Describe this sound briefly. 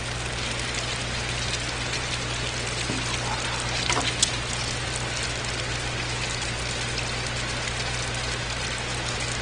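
Steady rush of running water over a constant low machine hum, with a few sharp clicks and knocks.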